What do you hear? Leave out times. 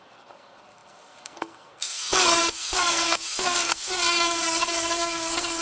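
Angle grinder cutting into a steel circular saw blade, first in short pulses.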